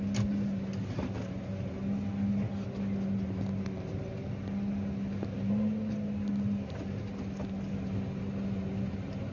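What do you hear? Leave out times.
Case IH Maxxum tractor engine heard from inside the cab, running steadily under way.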